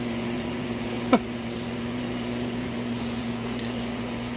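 Steady low hum of a running machine in the room, with one brief sharp click about one and a half seconds in.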